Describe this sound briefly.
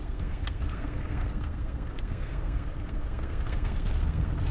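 Wind buffeting the microphone of a helmet camera on a mountain biker riding a dirt forest trail, with tyre noise and sharp rattles of the bike over bumps.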